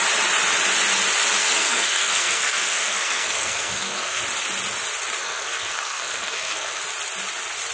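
Thin rava dosa batter sizzling as it is poured from a ladle onto a hot dosa tawa: a steady hiss that slowly dies down.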